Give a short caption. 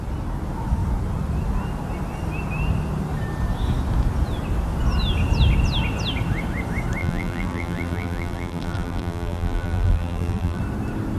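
Outdoor ambience fading in: several small birds chirping and trilling.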